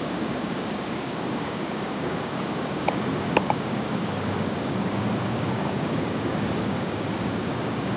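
A motor launch under way inside a concrete tunnel: a steady, even rushing noise of its motor and the water along the hull, with a few sharp clicks a little over three seconds in.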